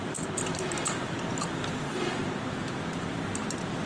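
Light metallic clicks and taps from a motorcycle carburetor being taken apart by hand with a screwdriver, a cluster in the first second and a half and a few more near the end, over steady background noise.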